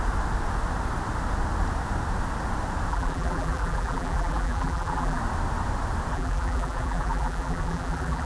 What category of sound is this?
Soundscapes > Nature